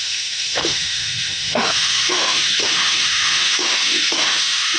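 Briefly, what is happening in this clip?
Panch phoron and ginger-garlic paste sizzling in hot oil in a pan while being stirred, with the spoon knocking and scraping against the pan now and then.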